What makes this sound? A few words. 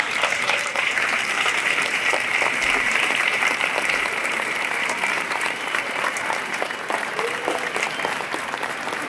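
crowd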